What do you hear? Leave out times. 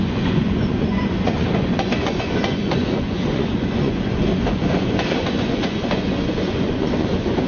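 Freight cars of a passing mixed freight train rolling by close up: a steady rumble of steel wheels on rail, with rapid clicks as the wheels cross the rail joints.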